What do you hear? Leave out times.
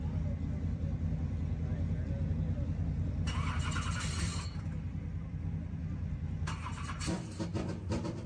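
Late model race car's V8 engine running with an uneven, pulsing beat.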